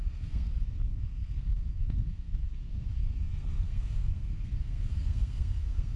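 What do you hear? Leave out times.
Storm-force wind of about 50 to 55 knots buffeting the stern-mounted GoPro's microphone as a loud, steady low rumble. Over it is the hiss of breaking seas and water rushing along a sailing yacht's hull, swelling now and then.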